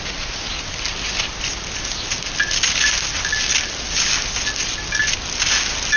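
Dry sand-cement lumps crumbled and crushed by hand: gritty crunching and the hiss of fine powder and grit pouring down, swelling and easing with each squeeze.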